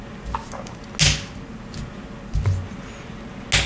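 Two short, sharp clicks, one about a second in and one near the end, over quiet room tone.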